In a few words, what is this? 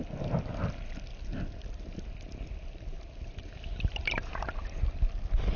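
water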